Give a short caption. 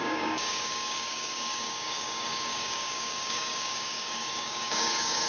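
Compressed-air paint spray gun hissing as it sprays paint onto a car body shell.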